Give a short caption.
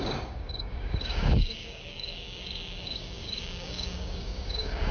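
Composed ambient soundscape of insect-like sounds.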